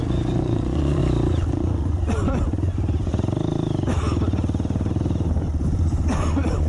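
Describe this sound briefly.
Dirt bike engine running loud and close.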